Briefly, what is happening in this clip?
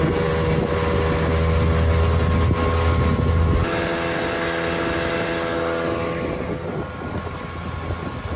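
Outboard motor running under way on a small aluminium boat.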